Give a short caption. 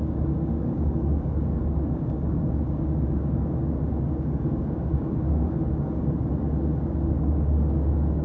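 Steady cabin drone of a Boeing 737-700 in its climb after takeoff, heard from inside the cabin: the CFM56-7B engines and the air rushing past the fuselage.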